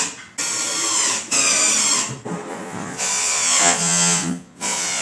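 Cordless drill/driver run in about six short bursts into a plywood drawer bottom, its motor whine climbing in pitch at the start of each burst.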